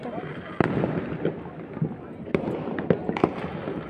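Firecrackers going off in the surroundings: scattered sharp cracks over a steady background hiss, one about a second in and a quick cluster of several in the last second and a half.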